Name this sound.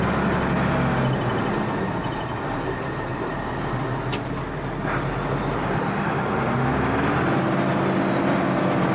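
tractor engine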